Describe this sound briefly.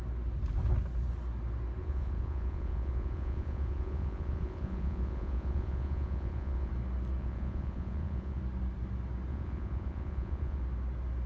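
Steady low rumble of a car driving at speed, engine and tyre noise heard from inside the cabin.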